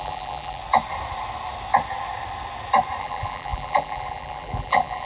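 Clock ticking at an even pace of about one tick a second, over a faint steady hum.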